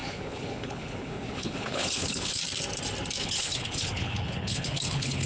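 Small clicks and light clinks of a glass soda bottle and its cap being handled and worked at while someone tries to get it open. The clinking bunches up about one and a half seconds in, and a low hum comes in near the end.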